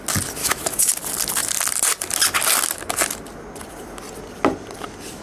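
Foil baseball-card pack wrapper being torn open and crinkled for about three seconds, followed by a single sharp click near the end.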